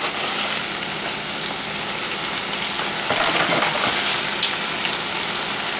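Orange chicken in sauce sizzling in a stainless-steel skillet: a steady frying hiss, with a few light clicks near the start and again about three and a half seconds in.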